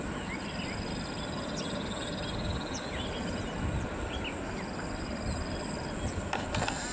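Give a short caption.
Insects trilling.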